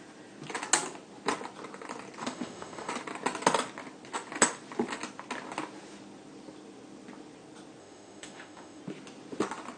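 Handling sounds as a scarf is put onto a handbag: rustling with sharp clicks and knocks. The clicks are loudest about half a second in and again about four and a half seconds in, then die down to a few faint ones.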